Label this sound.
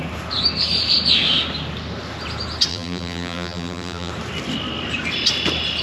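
bird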